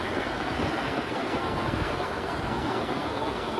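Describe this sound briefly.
Wind blowing steadily, with low rumbling gusts buffeting the microphone.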